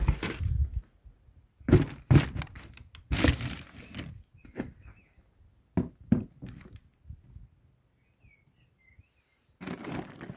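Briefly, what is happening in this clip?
Handling noise from a pair of trainers being moved and set down on a cardboard shoebox.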